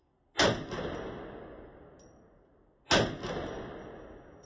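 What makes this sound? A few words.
pistol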